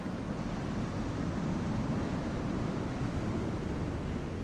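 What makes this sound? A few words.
ocean surf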